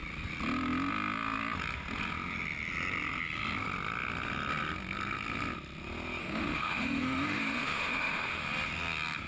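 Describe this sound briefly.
Dirt bike engine heard from the rider's helmet, revving up and down as it is ridden around a motocross track.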